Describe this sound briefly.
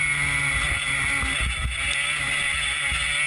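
Racing kart engine at full throttle, heard from on board: its pitch climbs steadily along each straight and drops sharply on braking for the corners, several times over.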